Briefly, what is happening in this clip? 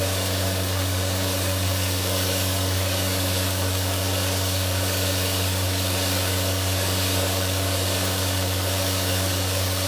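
Tugboat engine-room machinery running steadily: a constant low drone with a few fixed tones above it, unchanging throughout.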